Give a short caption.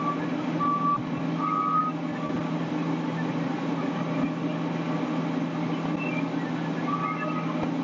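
A fire truck's engine running steadily.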